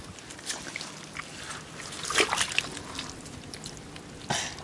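Shallow water trickling and sloshing among rocks, with scattered small clicks and scrapes as stones are handled in a rock pool.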